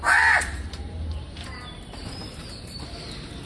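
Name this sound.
crow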